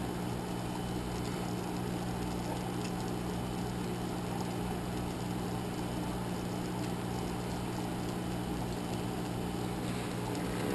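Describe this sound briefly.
Steady low electrical hum with a faint background hiss.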